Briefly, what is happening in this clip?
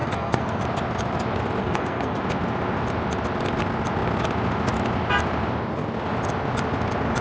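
Socket ratchet clicking in short runs as connecting-rod nuts on a crankshaft are tightened, over a steady background hum.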